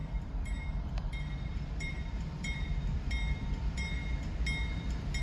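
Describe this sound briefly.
Diesel locomotive's multi-tone air horn blowing for a grade crossing.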